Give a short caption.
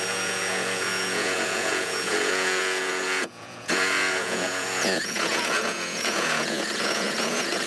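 Cordless drill running a step bit (unibit) through the sheet-metal wall of a junction box, its motor whine shifting in pitch as the bit bites.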